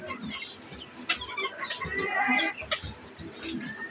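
Mottled bantam chickens clucking as they feed, with a louder run of calls a little past two seconds in.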